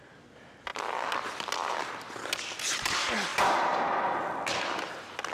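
Ice skates carving and scraping on rink ice as a hockey player strides in, with sharp clicks of the Bauer Nexus League stick's blade tapping the puck. It starts about half a second in.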